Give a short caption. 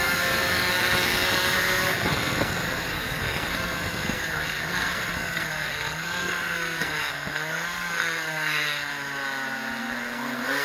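Suzuki RGV250's two-stroke V-twin engine at racing revs, heard from onboard over wind rush: the pitch climbs and drops back at each upshift through several gears.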